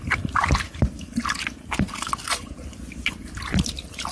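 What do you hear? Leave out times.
Hands swishing freshwater mussels in shallow muddy water: small splashes and drips, with irregular sharp clicks as the shells knock together and against the fingers.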